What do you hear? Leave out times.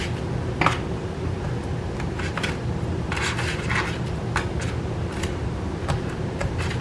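A metal fork pricking raw sausage casings on a foam meat tray: scattered light clicks and scratches.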